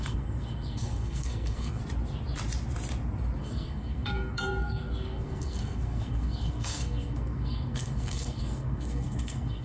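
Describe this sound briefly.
Blue painter's tape being peeled off the lip of a painted alloy wheel, a run of faint crackling rips and crinkles, over a steady low hum.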